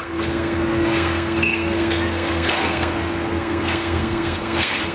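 Clear plastic film rustling and crinkling as it is lifted and handled over dough on a steel bench, in repeated short swishes, over a steady hum of bakery machinery. A brief squeak comes about one and a half seconds in.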